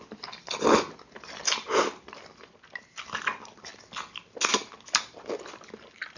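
Person eating close to the microphone: slurping from a small bowl and chewing, a string of short wet mouth sounds about a second apart.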